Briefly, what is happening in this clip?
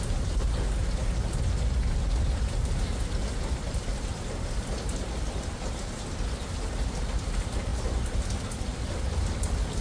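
Steady rain falling and dripping, with thunder rumbling low.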